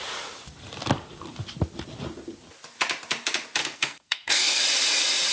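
Cardboard box handled with a few dull thumps, then a quick run of clicks. From about four seconds in, an OXO BREW conical burr coffee grinder runs, its motor and burrs making a steady, loud grinding noise.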